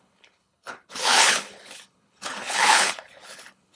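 Two gritty scraping and rustling noises, about a second in and again near three seconds, each a second or less long, as the bonsai soil mix and its containers are moved aside on the work table.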